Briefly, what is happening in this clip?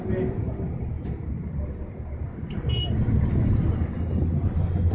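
Bus engine and road noise heard from inside the moving bus, a steady deep rumble.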